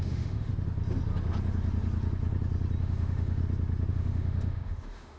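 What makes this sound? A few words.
UTV engine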